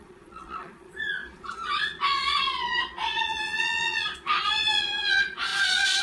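Fearful puppy crying out in high, drawn-out yelping wails: a short yelp, then about four long cries of roughly a second each, every one sliding slightly down in pitch. The cries are a sign of the puppy's fear at being held on the leash and handled.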